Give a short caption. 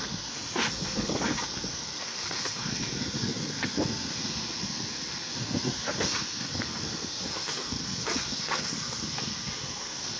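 Boxing gloves landing during sparring.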